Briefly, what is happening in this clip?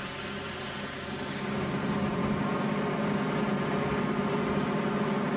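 Ultra-high-pressure water jet blasting steel with water only, no abrasive: a loud steady hiss of the jet with a droning machine pitch underneath.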